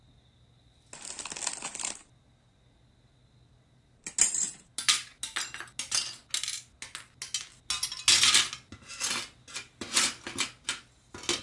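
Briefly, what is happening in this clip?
Plastic model-kit parts and sprues being handled on a workbench.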